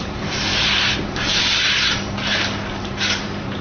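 Hands squeezing and kneading a soft, wet cookie-dough base of margarine, yogurt, oil and sugar in a plastic bowl, before the flour is added. It is a soft rubbing sound in a few uneven strokes, the longest near the middle.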